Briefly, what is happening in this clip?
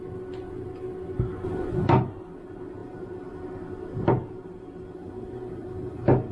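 Chef's knife cutting through an avocado and knocking down onto a wooden cutting board.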